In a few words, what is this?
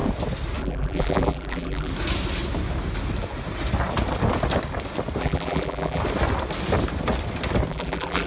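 fishing boat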